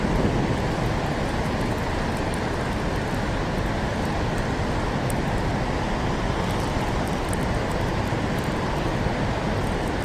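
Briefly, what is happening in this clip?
Steady rushing of fast, churning tailwater below a dam.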